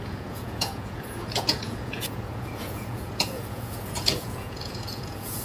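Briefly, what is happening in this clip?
Sharp metal clicks and taps of a hand-operated stainless-steel batter depositor as it is worked along its rails, portioning dorayaki batter onto the griddle, over a steady low hum.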